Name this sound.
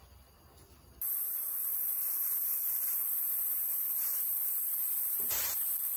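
sizzling pan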